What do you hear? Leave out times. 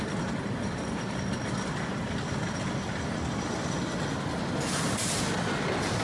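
Wooden roller coaster train rumbling steadily along its track.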